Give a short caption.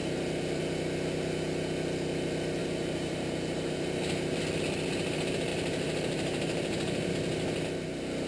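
An engine idling steadily.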